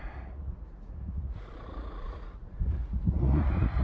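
Wind buffeting the microphone in gusts, stronger near the end, with a short breathy rush of air about halfway through.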